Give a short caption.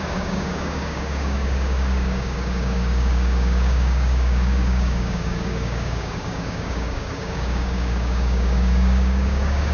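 Jeep CJ5 engine running at low speed while the Jeep drives slowly over gravel, its note wavering a little with the throttle.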